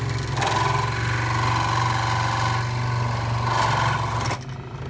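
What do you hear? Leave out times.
Scroll saw running with a steady motor hum, its blade cutting through a Nerf Sharpfire's orange plastic shell in several spells of louder, harsher cutting noise.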